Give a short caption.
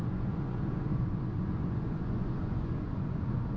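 Cabin noise of a 2022 Fiat 500 1.0 Hybrid cruising on a motorway: a steady low drone from its three-cylinder petrol engine, mixed with tyre and wind noise, at an even speed.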